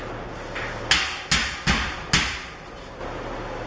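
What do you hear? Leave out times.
Rubber mallet knocking steel shelf beams down into the slots of the rack's uprights.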